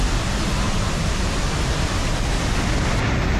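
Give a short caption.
Steady rushing noise of a waterfall, even and unbroken, with a deep rumble underneath.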